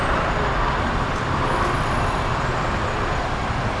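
Steady engine and road noise of a car on the move, heard from the car, with a strong low rumble, easing off slightly.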